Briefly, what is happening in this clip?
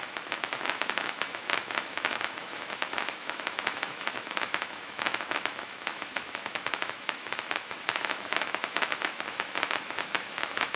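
Bright Star Wizards Wand hand-held fountain firework burning steadily: a continuous hiss of spraying sparks, thick with tiny crackles.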